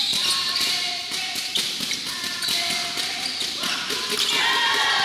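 Badminton rally on a wooden indoor court: sharp racket hits on the shuttlecock and quick footfalls, with shoes squeaking on the floor and voices in the hall.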